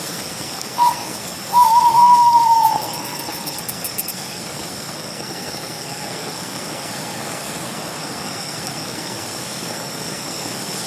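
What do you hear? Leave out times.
Forest nature soundscape with a steady background hiss and a constant high drone.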